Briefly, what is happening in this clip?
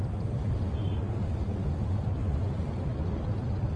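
Steady low outdoor rumble with no clear pitch.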